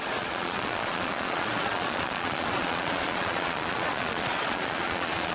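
Rushing water of Havasu Creek: a steady, even wash that grows a little louder.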